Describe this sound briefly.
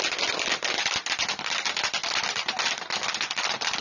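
Ground fireworks crackling: a dense, rapid stream of small pops.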